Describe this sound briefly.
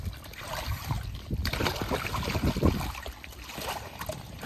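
Water splashing and sloshing unevenly as otters move about in their pool.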